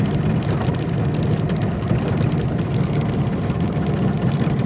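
Small boat's outboard motor running steadily at low speed, an even low hum that does not change.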